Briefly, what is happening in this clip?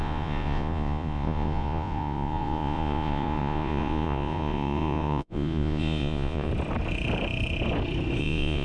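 Road noise from riding pillion on a motorcycle through city traffic.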